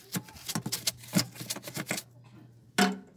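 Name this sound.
spray bottle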